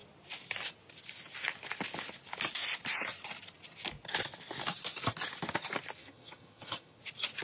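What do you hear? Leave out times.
Paper and card stock rustling and sliding as postcards and a kraft paper envelope are handled, in short bursts with quiet pauses between.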